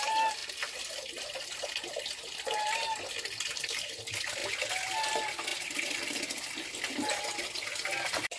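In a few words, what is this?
bamboo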